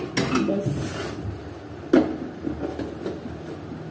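An aluminium pressure cooker clanking on a gas stove as it is handled, with a few knocks and the loudest clank a little past halfway. A short hiss comes about a second in as mustard oil is poured into the hot cooker.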